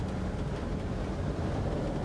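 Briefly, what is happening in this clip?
Inside the cab of a 1941 Dodge military panel truck cruising at steady speed: its flathead six runs with a low, even drone under road and wind noise. The wind noise comes in past the driver's door, which needs adjusting.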